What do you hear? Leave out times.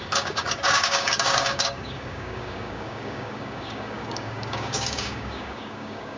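Mechanism of an Aristocrat mechanical slot machine working with its cabinet open: several bursts of metallic clicking and clattering.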